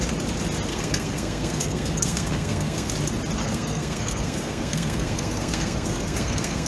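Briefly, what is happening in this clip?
Steady rain, an even hiss with scattered individual drop ticks.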